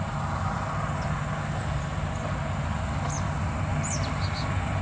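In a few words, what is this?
engine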